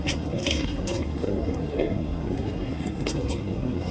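Corn on the cob being bitten and chewed close to the microphone: wet, squishy chewing with sharp clicks, several in the first second and a few more after about three seconds.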